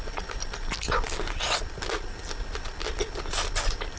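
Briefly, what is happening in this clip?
Crunching and chewing of a crisp black wafer ice cream cone: a run of irregular crackles and clicks as it is bitten and eaten.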